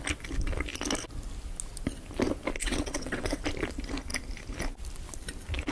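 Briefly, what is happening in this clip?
Close-miked eating sounds: crunchy bites and chewing of sausages dipped in melted cheese and of cheese-covered toast.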